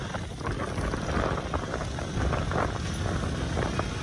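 Wind buffeting a helmet-mounted microphone on a moving motorcycle, over the bike's running and road noise on a dirt road.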